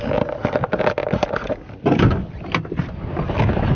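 Irregular clicks, knocks and rubbing as a man climbs out of a pickup truck's cab, the handheld camera jostled as he moves, with a faint steady tone during the first second or so.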